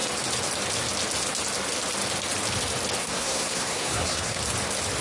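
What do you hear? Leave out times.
Steady rain falling, a dense patter of drops.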